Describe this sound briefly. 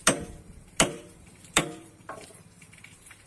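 Hammer blows on a steel bar set against the bucket pivot pin of a JCB 3DX backhoe.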